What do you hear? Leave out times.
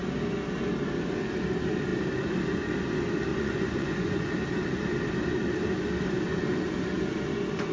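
Steady low rush of a high-output gas wok burner under a wok of stir-frying tomatoes, with a metal ladle scraping and clinking against the wok now and then.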